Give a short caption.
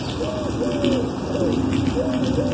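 A dove cooing: a run of short, arched coo notes in quick groups, repeating over a steady background hiss.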